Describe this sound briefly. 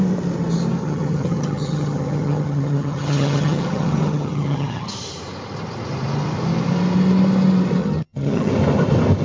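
Diesel engine of an FL958G wheel loader working, its revs rising and falling again and again as it pushes and lifts rock and dirt.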